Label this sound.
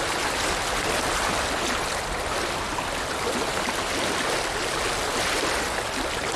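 water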